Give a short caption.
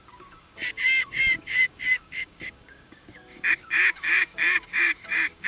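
A flock of geese honking, many calls overlapping in rapid bursts that come in loud waves with quieter stretches between.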